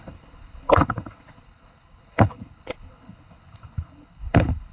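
Rocks knocking against rocks as they are set by hand into a dry-stone wall: three sharp clacks about a second and a half apart, the first and last followed by a few smaller clicks of stone settling.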